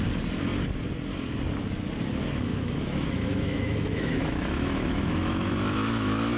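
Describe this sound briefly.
Yamaha dirt bike engine running hard under load, its revs rising and falling continually as the rider works the throttle.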